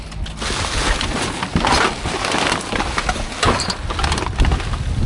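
Hands rummaging through building waste in a large bin: plastic wrapping and bags rustling, with irregular knocks and clatters of loose pieces.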